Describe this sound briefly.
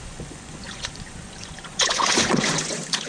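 A hooked speckled trout thrashing at the surface beside a kayak, throwing loud splashes of water.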